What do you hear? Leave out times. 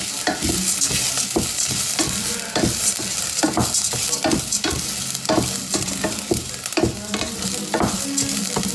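Wooden spatula stirring and scraping risotto rice in a stainless steel pot, with many short knocks against the pot, over a steady sizzle of the rice frying.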